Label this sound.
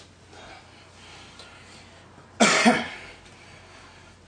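cough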